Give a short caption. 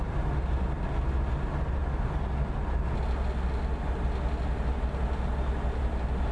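Tugboat's diesel engine running steadily under towing load, with a heavy low rumble.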